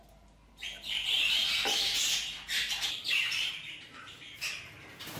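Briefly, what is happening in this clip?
Pet budgerigars chirping and warbling in bursts.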